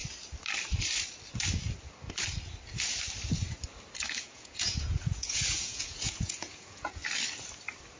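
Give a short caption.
Machete strokes chopping through dry bracken fern and brush.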